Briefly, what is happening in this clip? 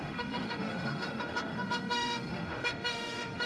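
Train running on the track with a steady rumble, heard from the open window of a moving carriage.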